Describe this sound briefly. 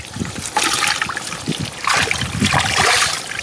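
Shallow water splashing and trickling in quick, irregular splashes and drips.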